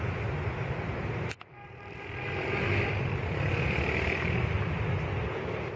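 ATR turboprop airliner rolling on the runway, its engines and propellers running, mixed with wind noise on the microphone. The sound cuts out abruptly a little under one and a half seconds in, then builds back up and swells.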